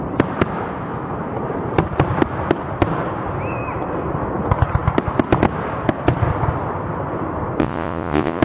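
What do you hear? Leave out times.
Fireworks display: aerial shells bursting in quick volleys of sharp bangs and crackle over a continuous rumble.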